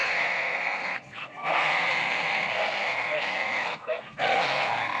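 Wild hog squealing in long, loud distress screams while pinned to the ground, with short breaks about a second in and about four seconds in.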